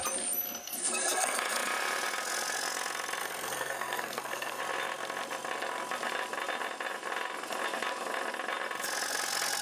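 York piston compressor, belt-driven by an electric motor on a variable frequency drive, running steadily with a fast rattling pulse. The sound dips briefly about a second in, then settles back to a steady run.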